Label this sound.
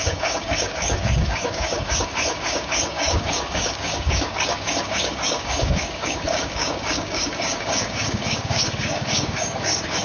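jackfruit slicer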